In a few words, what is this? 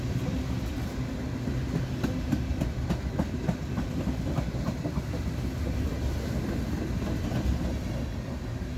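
freight train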